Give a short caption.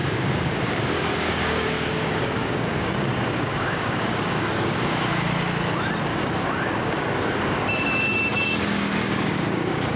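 Busy road traffic.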